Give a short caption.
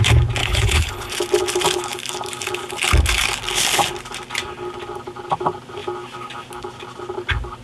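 Phone packaging being handled and opened.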